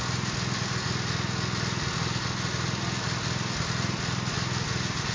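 Small petrol engine of a portable drum concrete mixer running steadily at a constant speed, turning the drum for a batch of sand and cement screed mix.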